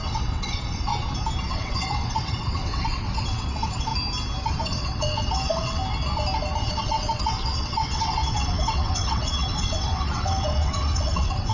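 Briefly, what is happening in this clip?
Flock of sheep in a field: a busy, continuous soundscape of many short high notes over a steady background.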